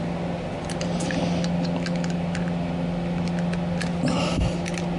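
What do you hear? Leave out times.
Chainsaw file scraping and clicking lightly against a carburetor's throttle butterfly, in small irregular strokes over a steady low hum. The edges are being filed off slightly so the plate stops catching as it rotates.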